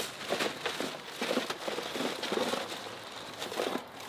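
Plastic carrier bag and food packaging crinkling as they are handled, an irregular run of crackles.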